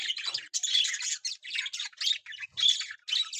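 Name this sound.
budgerigar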